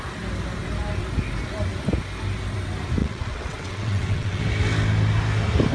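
Steady low hum of a car idling in stopped traffic, heard from inside the cabin, swelling a little near the end, with a couple of short low knocks.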